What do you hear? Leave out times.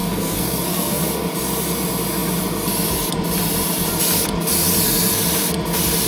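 Airbrush spraying paint: a steady hiss over a constant motor hum, the hiss briefly dipping now and then as the trigger eases off.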